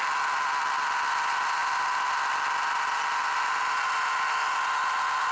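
Playback of a badly damaged VHS tape through the TV: a steady, loud buzzing hiss with a held mid-pitched tone, with no program sound coming through.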